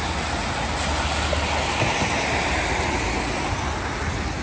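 Steady street traffic: cars passing on a wet road, an even hiss over a continuous low rumble.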